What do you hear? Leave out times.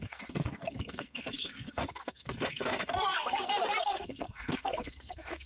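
Refrigerator trays, bins and glass shelves being washed by hand at a steel sink: running tap water splashing, with many short knocks and clatters of plastic and glass being handled.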